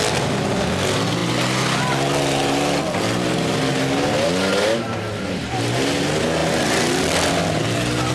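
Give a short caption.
Several demolition-derby SUV and minivan engines revving up and down over one another, loud and continuous.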